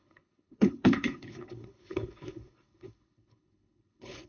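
Light knocks and rubbing as a pointed red pepper and a kitchen knife are handled on a wooden cutting board: a few short knocks about half a second in, then after a brief hush a soft scraping and rubbing near the end.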